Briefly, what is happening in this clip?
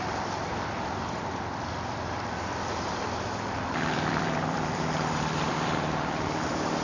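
Steady wash of sea and wind on the shore.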